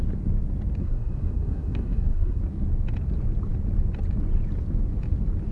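Steady low rumble of wind buffeting the microphone on open water, with a few faint ticks.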